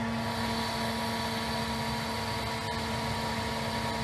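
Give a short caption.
Fabrikator Mini 3D printer running while it heats up: a steady fan hiss with a low hum and faint electrical whines.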